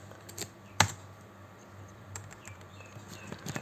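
Computer keyboard keystrokes: a few separate key clicks scattered over the seconds, the loudest about a second in, as mistyped digits in a line of text are deleted.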